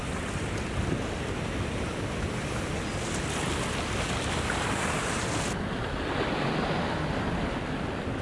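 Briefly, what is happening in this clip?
Steady rushing wind and lake waves, with wind buffeting the microphone.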